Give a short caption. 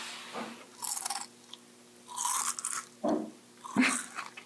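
A person chewing a mouthful of Pringles potato crisps.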